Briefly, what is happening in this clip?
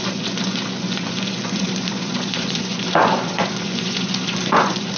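Food sizzling in a frying pan over a gas burner, a steady frying hiss with a low hum underneath.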